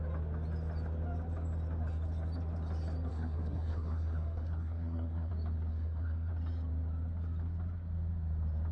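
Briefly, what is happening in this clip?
Diesel engine of heavy earthmoving equipment running loud and steady.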